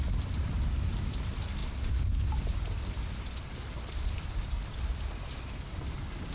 Lakewood Village Park, Grove OK
Grove, Oklahoma thunder and chimes.
OK, USA